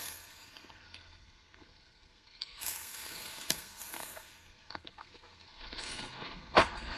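Intermittent bursts of rustling as someone shifts about in dry, tall bank grass, with quieter gaps between them.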